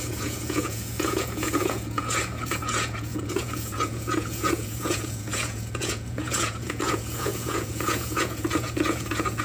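Wooden spoon scraping and clicking against the inside of a small electric nonstick pot, stirring sardines and egg as the broth cooks down, with a light sizzle. A steady low hum runs underneath.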